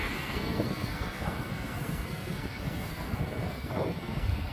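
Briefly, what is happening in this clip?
Diesel locomotive idling.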